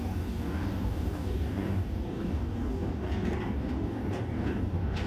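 Mine-train ride cars rolling along their track: a steady low rumble, with a handful of sharp clacks in the second half.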